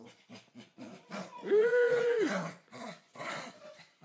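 Small dog play-growling in short, low grunts while mouthing a hand, with one loud, drawn-out whine about two seconds in that rises, holds and falls away.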